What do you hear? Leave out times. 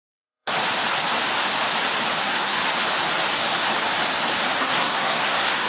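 Clear, shallow stream rushing over rocks and stones.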